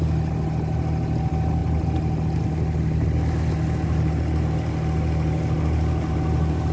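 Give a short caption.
An abra water taxi's diesel engine running steadily under way, a low, even drone.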